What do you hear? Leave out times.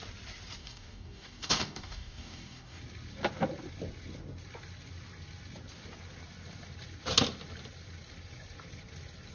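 Bamboo being handled in building work: scattered light clicks and knocks of bamboo poles, slats and woven bamboo panels against each other, with several sharper knocks.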